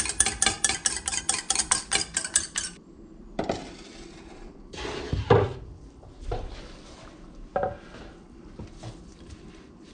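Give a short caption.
Kitchen handling sounds around a stainless steel mixing bowl.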